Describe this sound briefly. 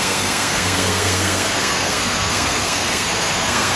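Steady rushing, water-like noise with a low hum that swells and fades: the running water and machinery of an aquarium hall.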